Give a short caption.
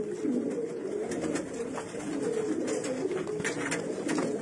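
Racing pigeons cooing continuously in a small wooden loft, their low warbling coos overlapping throughout.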